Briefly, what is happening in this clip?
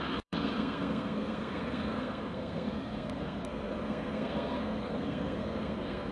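A steady low engine drone with no clear rhythm.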